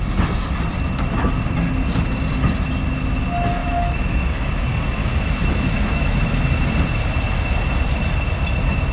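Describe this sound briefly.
A diesel-hauled passenger train rolls past: coach wheels clickety-clack over rail joints with scattered knocks, over the steady rumble and note of a Class 37 locomotive's English Electric V12 diesel.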